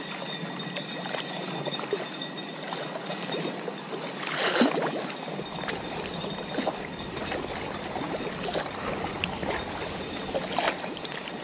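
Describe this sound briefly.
Steady rush of moving water from a strong canal current, with a few faint brief rustles or knocks.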